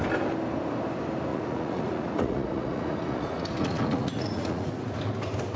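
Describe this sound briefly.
Darley VS2525 hydraulic guillotine shear at work on cathode plates: a steady hum from the hydraulics under repeated metallic clanks and clatter as the blade and plates move.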